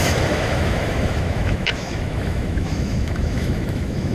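Wind buffeting the microphone over the wash of waves against jetty rocks, a steady low rumble. A single short click comes about two seconds in.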